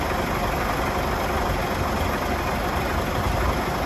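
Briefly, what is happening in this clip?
Heavy truck's diesel engine running steadily at idle.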